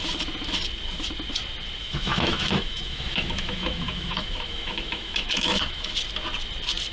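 Light metallic clicks and clinks of bolts and nuts being handled and threaded by hand on a rear wheel-bearing knuckle, with two louder bursts of clinking about two and five seconds in.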